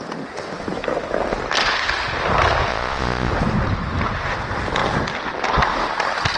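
Ice skate blades scraping and carving the ice during fast skating, with wind buffeting the helmet-mounted microphone and a few sharp clicks.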